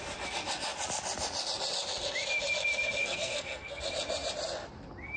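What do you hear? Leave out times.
Racing pigeons being called down.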